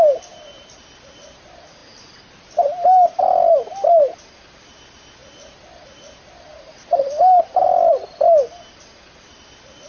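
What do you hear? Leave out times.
Spotted dove cooing: repeated phrases of several low, arched coos, with pauses between phrases.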